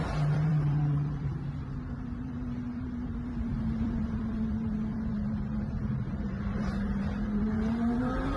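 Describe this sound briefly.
Engine note of passing sports cars heard from inside a moving car, over road noise. The tone holds fairly steady.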